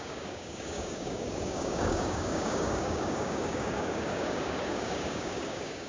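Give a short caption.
Ocean surf breaking and washing up a sandy beach, swelling and fading in long surges.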